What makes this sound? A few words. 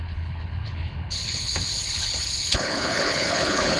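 spoon and mug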